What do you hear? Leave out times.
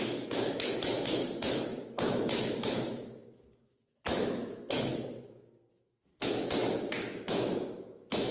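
Latex balloons being burst one after another by strikes of a sword.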